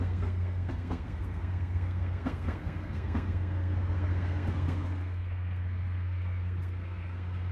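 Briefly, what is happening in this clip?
VIA Rail passenger train rolling slowly past the platform.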